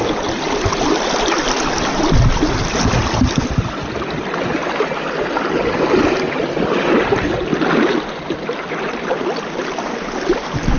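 Shallow, high-running stream rushing steadily over a rocky bed, with a few brief low thumps about two and three seconds in.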